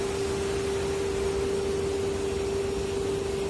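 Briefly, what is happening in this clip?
Steady machinery hum: one constant tone held without change over an even rushing noise.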